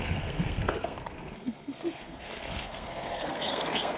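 Losi V100 electric RC lowrider pickup on off-road tyres driving over rough asphalt: a rushing tyre noise that grows louder as it comes close, with a few short whines from the motor rising and falling near the end.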